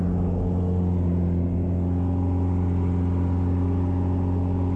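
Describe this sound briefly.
Single-engine light aerobatic plane's piston engine and propeller running hard, heard from inside the cockpit during aerobatic manoeuvres. The drone is steady throughout, with slight rises and falls in pitch as the plane rolls and turns inverted.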